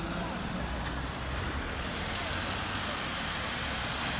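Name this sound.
traffic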